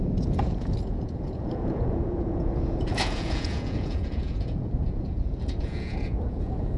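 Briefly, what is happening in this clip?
Wind buffeting an action camera's microphone high on an open chimney top: a loud, steady low rumble.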